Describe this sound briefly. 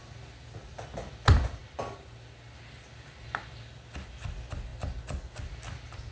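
Kitchen knife knocking on a wooden cutting board while chopping garlic: a few loud single knocks.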